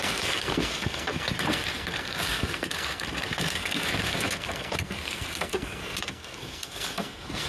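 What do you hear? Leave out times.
Heavy rain and hailstones hitting a car's roof and windshield, heard from inside the car: a dense rush of rain with many sharp knocks of hail. It grows louder and eases off in waves.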